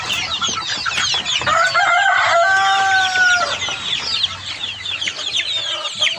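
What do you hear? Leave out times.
A flock of chicks and young chickens peeping and cheeping constantly in high-pitched calls.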